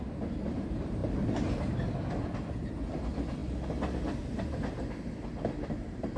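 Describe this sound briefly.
Diesel freight locomotive passing close below.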